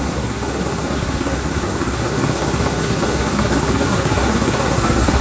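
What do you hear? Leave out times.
A motor running steadily with a fast, even pulse, slowly growing louder.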